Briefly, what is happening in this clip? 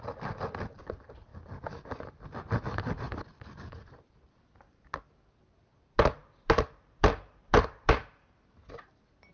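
Tomato halves rubbed back and forth on a perforated plastic grater, a rapid rasping scrape in two long spells.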